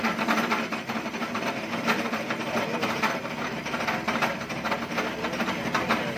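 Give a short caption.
Steel shell of a hermetic refrigerator compressor being cut open around its seam by a disc cutter on a rotary machine.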